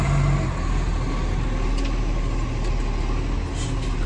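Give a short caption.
Iveco garbage truck's diesel engine heard from inside the cab while driving, its note rising and falling several times as the truck accelerates and eases off.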